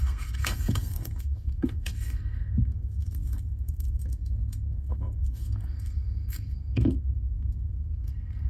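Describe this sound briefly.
Paper being handled and a glue stick rubbed over a small paper cutout, with a few light clicks and taps.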